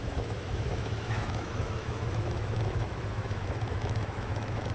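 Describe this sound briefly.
Steady outdoor street noise from road traffic running alongside a pedestrian walkway, with a continuous low rumble and scattered small clicks and knocks.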